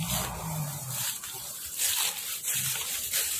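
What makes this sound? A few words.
footsteps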